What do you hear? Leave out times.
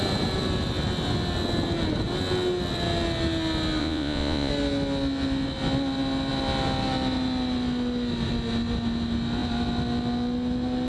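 2013 Kawasaki ZX-6R's inline-four through a Hindle full exhaust, heard onboard at speed with wind rush.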